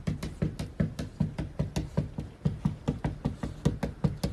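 A cat's front paws knocking rapidly against a window pane as it bats at the glass, about four to five knocks a second.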